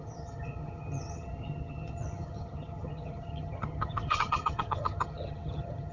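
Red junglefowl clucking: a quick run of about ten clucks lasting about a second, a little past the middle.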